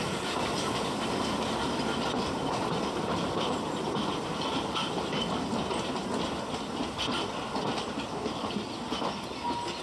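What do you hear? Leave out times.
Narrow-gauge steam train pulling out.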